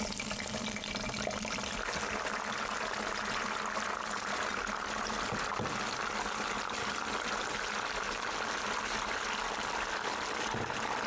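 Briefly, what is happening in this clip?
Soya chunks frying in hot oil in a non-stick frying pan.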